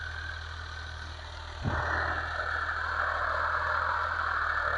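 Farm tractor engine running steadily at a distance while ploughing, a low even drone. A sharp click about two seconds in, after which the noise gets louder.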